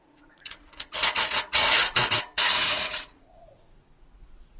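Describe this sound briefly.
A tool undoing a bolt on the recovery point's chassis mount.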